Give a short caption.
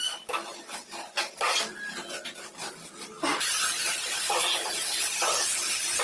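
A perforated steel spatula stirring and scraping grated carrot halwa around a nonstick pan, in repeated rasping strokes.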